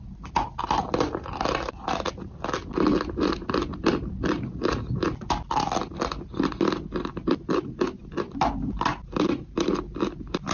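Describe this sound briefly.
Biting and chewing a dry, white, powdery block.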